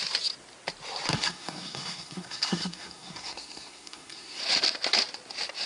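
A folded cardboard holster being squeezed, flexed and rubbed in the hands around a plastic Nerf blaster to loosen its tight fit: dry rustling and scraping, with a sharp tap about a second in and a louder burst of rustling near the end.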